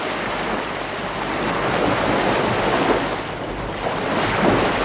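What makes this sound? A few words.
wind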